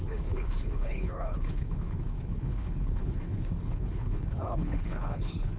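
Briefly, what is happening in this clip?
Steady low rumble of a campervan driving on a gravel road, heard from inside the cab, with voices talking over it.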